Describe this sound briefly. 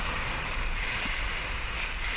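Sailboat hull cutting through open-sea swell: the steady rush and splash of the bow wave, with wind buffeting the microphone in a low rumble.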